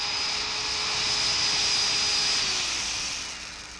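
Small electric motor whirring: it spins up, runs steadily for about three seconds, then winds down near the end.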